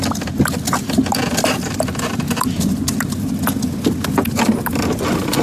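Red Radio Flyer wagon rolling over pavement: a steady low rumble from the wheels with irregular clacks and knocks as they bump over the ground.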